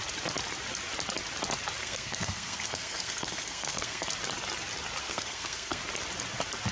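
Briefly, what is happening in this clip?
Steady rain falling on forest leaves: an even patter with many separate drop hits.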